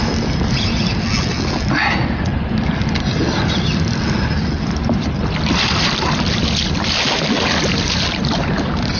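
A hooked pike splashing and thrashing at the surface beside an inflatable boat during the fight, the loudest splash about seven seconds in, over a steady low rush of wind and water.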